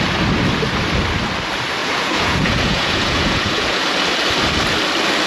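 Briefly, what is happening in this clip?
Wind blowing across the microphone: a steady rushing hiss with uneven low buffeting that surges and drops.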